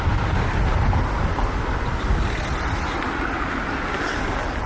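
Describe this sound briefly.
City street ambience: steady traffic noise from passing vehicles, with low rumble from wind on the microphone.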